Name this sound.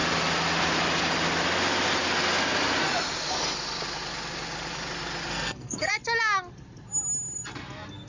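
car engine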